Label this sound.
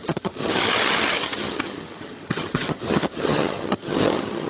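fireworks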